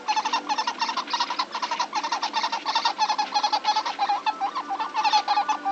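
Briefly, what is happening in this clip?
Baby woodpecker calling.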